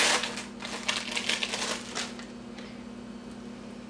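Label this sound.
plastic wrapper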